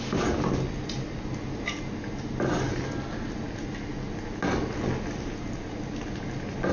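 Wooden spoon scooping thick green gram stew from a metal pot onto a plate: faint scraping and soft plops, with two sharper knocks of the spoon, one about halfway through and one near the end.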